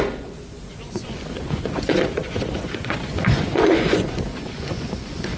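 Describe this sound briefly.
A few short knocks and clicks of objects being handled on a table.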